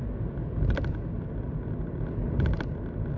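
Steady low rumble of a car heard inside the cabin, with a couple of faint clicks.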